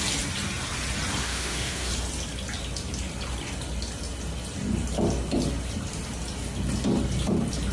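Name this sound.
shower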